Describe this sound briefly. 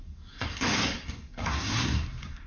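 Sliding glass balcony-glazing panels being pushed by hand along their track, giving several short scraping sounds with light knocks.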